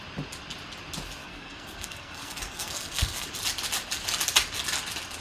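Shiny foil wrapper of a trading-card pack being torn and peeled open by hand. After a few soft taps it becomes a dense run of crinkling and crackling from about two seconds in.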